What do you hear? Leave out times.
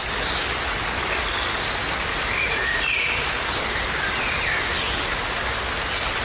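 Small waterfall splashing steadily over rocks, with a songbird singing over it in spells of rapid trilled phrases.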